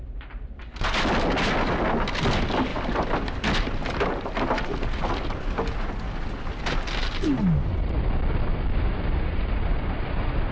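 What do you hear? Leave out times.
A large explosion.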